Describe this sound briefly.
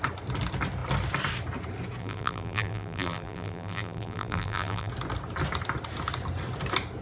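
A hand Phillips screwdriver drives screws into the plastic housing of a Shark Ion robot vacuum, making many small irregular clicks and taps of metal on plastic over a steady low hum.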